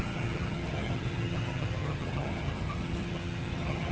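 A steady low mechanical hum from a running motor or engine, swelling a little now and then.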